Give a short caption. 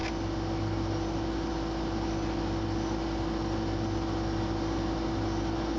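Steady mechanical hum and even hiss with a constant low drone.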